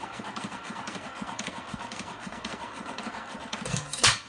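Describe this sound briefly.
IHC 3 HP vertical screen-cooled engine running on its hit-and-miss governor.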